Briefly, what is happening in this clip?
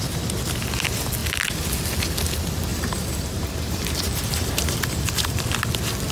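Small flying insects buzzing close to the microphone in a low steady hum.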